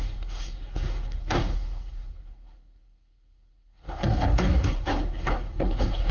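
Polycarbonate plate being handled and fitted into an aluminium computer case. A light click and faint handling noise come first, then a short silent gap, then from about four seconds in a quick run of clacks and knocks of plastic against the metal case.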